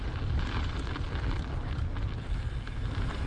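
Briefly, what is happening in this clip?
Wind rushing over the mic of a mountain bike camera while the bike rolls fast down a dirt trail, with tyre noise and scattered small knocks and rattles from the bike over bumps.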